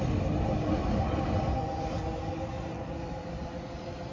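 Vintage heritage tram rolling away along street rails, a steady running rumble with a few held tones that fades as it moves off.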